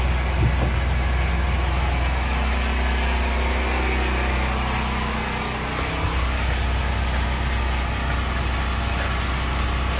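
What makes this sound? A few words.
shop vacuum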